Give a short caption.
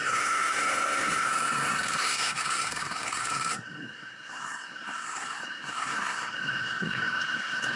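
Electric wood lathe running with a steady whine while a turning chisel cuts into the spinning wood, a rasping scrape in repeated passes.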